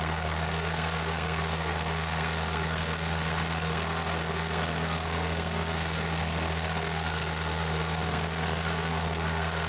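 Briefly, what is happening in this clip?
Old Volvo road grader's diesel engine running loud and steady under load as it pulls a sled weighted with about two tons of cement blocks, heard close up from behind.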